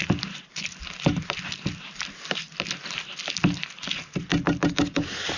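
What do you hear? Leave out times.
A plastic spoon stirring thick oatmeal in a plastic camping bowl, scraping and clicking irregularly against the bowl.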